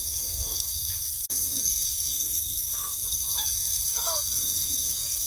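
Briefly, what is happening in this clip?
Steady high-pitched insect chorus with a fast, even trill, over a low rumble.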